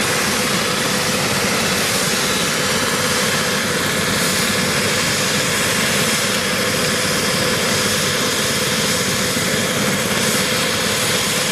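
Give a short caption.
Eurocopter BK 117 twin-turbine helicopter running on the ground with its rotors turning. The turbines whine at a steady pitch over the rush of the rotors, unchanging throughout.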